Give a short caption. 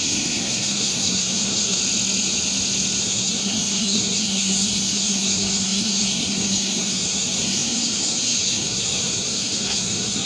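Steady high-pitched chorus of crickets and other insects.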